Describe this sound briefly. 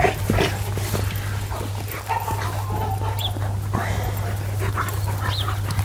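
Two Tornjak (Bosnian-Croatian shepherd) dogs play-wrestling on grass: faint panting and scuffling with a few brief soft vocal sounds.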